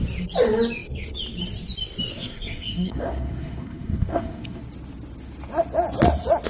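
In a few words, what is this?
dog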